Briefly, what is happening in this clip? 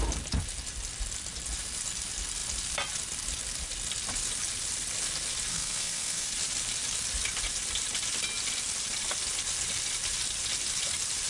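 Battered chicken pieces deep-frying in a pot of hot oil.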